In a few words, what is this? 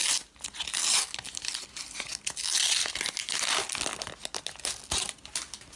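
packet wrapper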